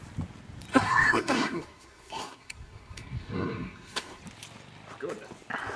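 A man coughing and clearing his throat in a few short bouts, after bouts of vomiting.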